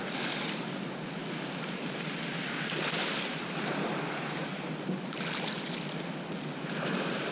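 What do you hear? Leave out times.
Sea waves breaking and washing up the shore in a series of surges.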